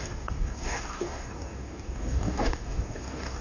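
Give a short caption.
Shallow river water sloshing against a rocky bank.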